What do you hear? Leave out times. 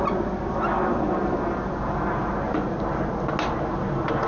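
A steady low hum runs throughout, with a few sharp clicks and taps from locking pliers being released and a 3D-printed resin bullet mold being handled and opened.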